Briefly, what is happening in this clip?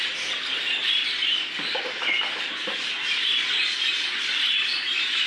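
A flock of exhibition budgerigars chattering and warbling together in a steady, dense twitter.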